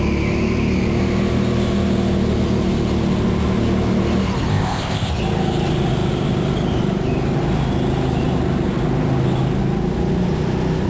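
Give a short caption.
Indoor racing kart heard onboard at racing pace, its engine note running continuously and repeatedly dipping and climbing in pitch as it brakes into corners and accelerates out.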